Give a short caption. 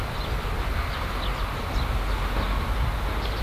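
Open-air field ambience: a steady low rumble of wind on the microphone, with faint short bird chirps now and then.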